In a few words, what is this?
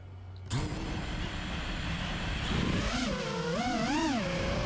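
drone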